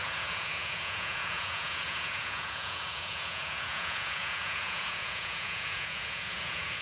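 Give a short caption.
Boeing 737's twin CFM56 turbofan engines running loud and steady: a wide rushing jet noise.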